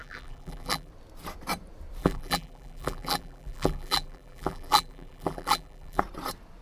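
A cleaver chopping pork on a chopping board: a run of sharp knocks, roughly two a second, starting about half a second in.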